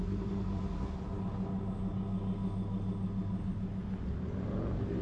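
Four-wheel-drive engine running steadily on the move, a low even drone.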